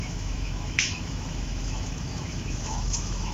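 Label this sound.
click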